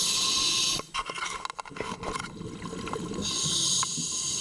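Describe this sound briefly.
A scuba diver's breathing heard underwater.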